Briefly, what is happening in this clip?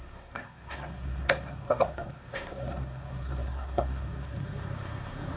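Rewound 1 HP single-phase capacitor water pump motor running on a test.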